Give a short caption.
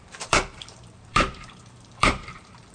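Wooden block pounding the handle of a tire-plug rasp tool, driving it into a puncture in a heavy off-road tire.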